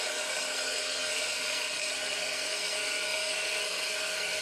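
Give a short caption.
3D-printed plastic gear train running at high speed, churning through its lubricating fluid inside a sealed clear-covered gearbox, driven by an electric motor. It makes a loud, steady mechanical whine of several tones over a wash of hiss. The motor's supply voltage is being turned up, so the gears are being pushed towards higher speeds.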